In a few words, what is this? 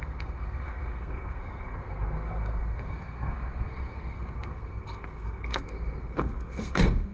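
car door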